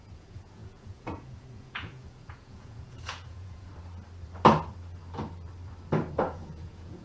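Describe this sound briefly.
Pool balls clicking and knocking: a cue striking the cue ball and balls colliding on the table, in a series of sharp separate knocks.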